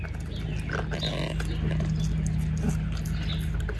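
Norwich terrier gnawing a pork shoulder bone: scattered short clicks and scrapes of teeth working on the bone. A steady low hum runs underneath, strongest from about a second in until near the end.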